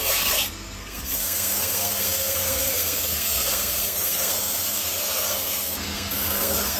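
Shoe finishing machine's sanding band running with a steady motor hum, a shoe sole pressed against it to grind off the thin midsole. The rasping briefly drops out about half a second in.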